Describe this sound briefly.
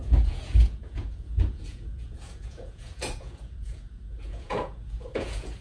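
Rummaging while searching for packaging: scattered thumps, knocks and clicks of things being moved about and handled.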